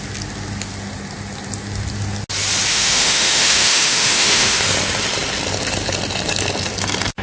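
Yellow grains in a hot pan faintly sizzling over a low hum, then after an abrupt cut about two and a half seconds in, a loud steady rush as liquid is poured over the grains. The pouring stops in another abrupt cut just before the end.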